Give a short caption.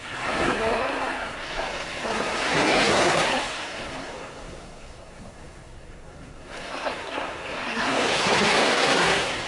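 Baltic Sea surf on a beach.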